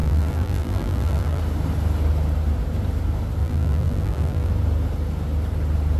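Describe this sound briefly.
Water rushing past the hull and wind, from a disabled fishing boat being towed with its own engine silent.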